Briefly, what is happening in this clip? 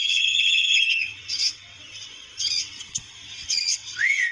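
Black kite calling.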